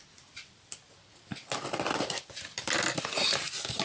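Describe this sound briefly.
Hands handling a cardboard box and its wrapping: a couple of light knocks.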